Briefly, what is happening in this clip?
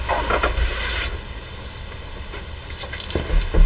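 Bolts of quilting fabric being shifted and laid down on a table.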